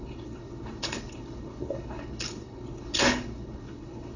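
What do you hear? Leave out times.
Close-miked eating sounds: a person slurping in spaghetti strands and chewing, with short wet smacks and clicks.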